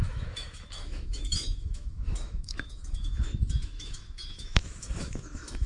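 Small metal bells jingling irregularly with short ringing tones, over a low rumble; a single sharp click about five seconds in.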